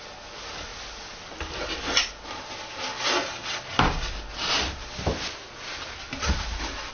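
Wooden board and post being handled: irregular knocks and rubbing scrapes of wood on wood, the heaviest knock about four seconds in.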